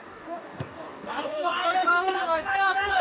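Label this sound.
shouting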